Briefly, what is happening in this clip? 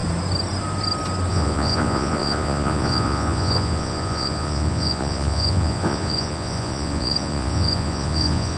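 Crickets chirping in an even, fast, unbroken rhythm from the overgrown grass, over a low steady rumble.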